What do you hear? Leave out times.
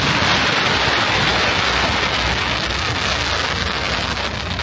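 Fireworks.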